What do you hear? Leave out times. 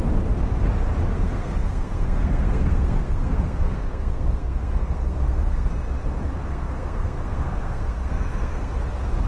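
Jet engine rumble from a Boeing 767-300ER approaching to land, mixed with gusty crosswind buffeting the microphone.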